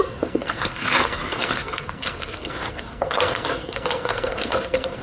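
Crinkling and rustling of takeout food packaging being handled at the table, with a run of small clicks and taps about four seconds in.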